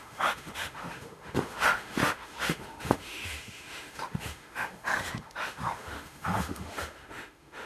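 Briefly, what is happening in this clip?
A blue-nosed pit bull and a husky play-fighting up close: irregular panting and mouth noises with scuffling on the bedding.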